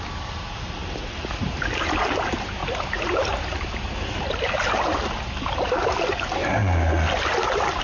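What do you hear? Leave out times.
Footsteps wading through shallow seawater.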